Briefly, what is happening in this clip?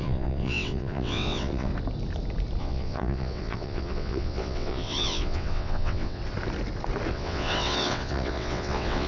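Electric drivetrain of a 1/10-scale Gmade Buffalo RC crawler whining in short rising-and-falling bursts as the throttle is worked, over a low rumble.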